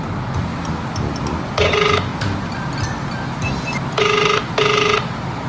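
Ringback tone of an outgoing mobile call playing through an iPhone's loudspeaker while the line rings unanswered: short buzzy pulses, one about one and a half seconds in and a quick pair near the end.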